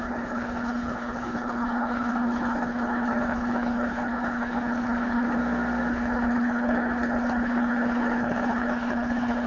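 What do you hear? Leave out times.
A 1936 RCA Victor 5T5 tube radio tuned to a shortwave band, giving a steady drone: one constant low hum tone over a hiss of static.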